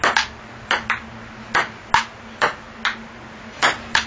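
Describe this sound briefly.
Ping-pong rally: the ball clicks sharply off the paddles and the wooden table top in quick back-and-forth.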